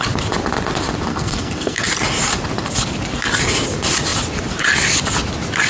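Pages of a paperback booklet being turned and handled: a string of short, irregular papery rustles and flicks.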